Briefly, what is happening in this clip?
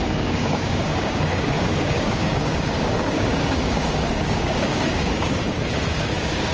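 Freight train cars (covered hoppers, boxcars and tank cars) rolling past: a loud, steady rumble and clickety-clack of steel wheels over the rails.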